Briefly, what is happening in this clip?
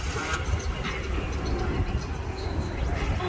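Toyota Brevis's 2.5-litre D-4 twin-cam 24-valve straight-six started with the key and running at a quiet idle through its stock, unmodified exhaust.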